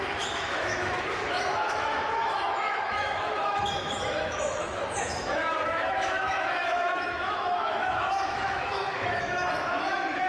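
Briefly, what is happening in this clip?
Live game sound in a basketball gym: a basketball dribbling on the hardwood court under the voices of players and spectators, echoing in the large hall.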